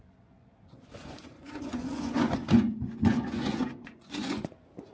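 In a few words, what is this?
handling noise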